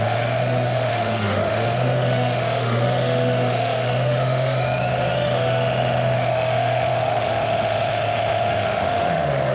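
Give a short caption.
Diesel engine of a lifted Dodge Ram mud truck held at high, steady revs under full throttle as the truck churns through deep mud.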